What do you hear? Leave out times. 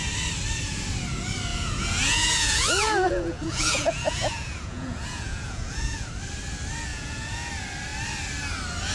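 FPV quadcopter motors whining, the pitch wavering up and down with the throttle.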